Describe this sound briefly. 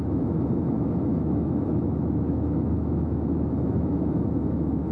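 Steady in-flight cabin noise of an Airbus A320neo in descent, heard at a window seat over the wing: airflow and the Pratt & Whitney PW1100G geared-turbofan engines. A faint steady whine runs through it, with a lower hum that drifts in and out.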